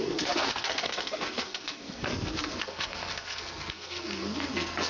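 Pomeranian pouter pigeons cooing, with a flurry of sharp wing claps and flapping from about half a second in, lasting some three seconds; the cooing comes back near the end.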